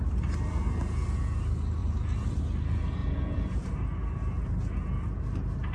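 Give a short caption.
2012 Honda Civic's four-cylinder engine idling while stopped in traffic, a steady low hum heard from inside the cabin.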